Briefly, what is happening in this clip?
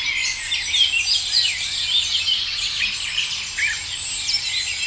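Dawn chorus: many birds chirping and twittering densely and continuously, overlapping one another.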